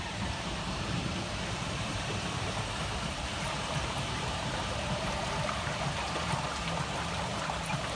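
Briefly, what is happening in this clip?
Water flowing steadily through the channel of a river-rafting amusement ride, with a low steady hum underneath.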